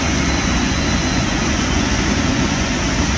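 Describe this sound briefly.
Arc welding on a large flanged steel pipe, a steady, unbroken noise with a faint high whine wavering over it.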